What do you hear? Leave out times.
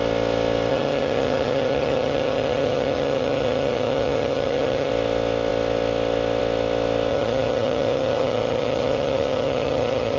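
Central Pneumatic 2.5 hp, 10-gallon direct-drive air compressor running steadily as it pumps up its tank.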